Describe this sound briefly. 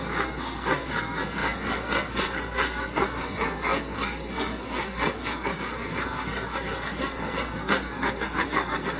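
Handheld butane torch.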